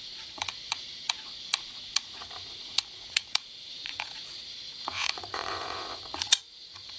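Bosch GluePen cordless glue pen laying a bead of hot glue on hardboard: irregular sharp clicks through the first half, then a rougher, scratchy stretch of about a second and a half that ends in a loud click.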